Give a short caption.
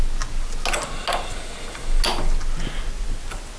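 Irregular metal-on-metal clicks and knocks from handling and clamping a tool holder in a metal lathe's quick-change toolpost. The loudest clank.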